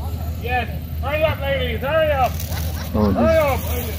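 A person's voice: a few short vocal sounds rising and falling in pitch, the last one an 'oh'. A steady low hum runs underneath.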